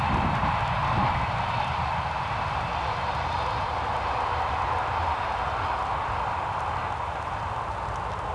electric crackling from newly build 380kV high voltage power line, passing-by train
(Sony PCM D50)
Deutschland, 26 January 2022